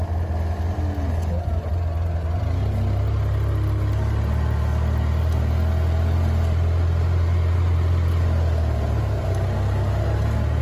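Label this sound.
UTV engine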